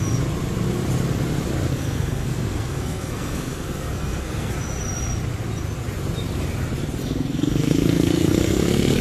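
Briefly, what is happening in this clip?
Motorcycle riding through city street traffic: a steady engine rumble with the noise of other vehicles around.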